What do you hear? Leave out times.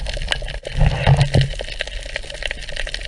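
Sea water sloshing and gurgling around a waterproof action camera bobbing at the surface.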